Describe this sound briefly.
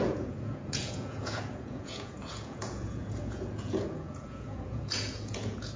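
Someone eating rice by hand: soft chewing and mouth sounds, with several short, sharp clicks as fingertips pick the last bits of rice off a ceramic plate, over a low steady hum.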